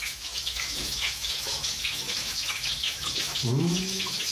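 Mushrooms in egg batter frying in oil in a pan: a steady sizzle with small crackles. A short hummed 'mm' from a man's voice comes about three and a half seconds in.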